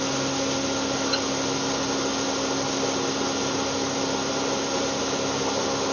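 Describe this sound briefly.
Electric-motor-driven posho mill running steadily as it grinds maize into flour: a constant hum with a rush of noise and scattered small ticks.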